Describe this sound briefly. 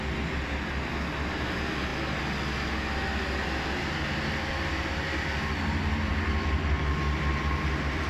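City street ambience.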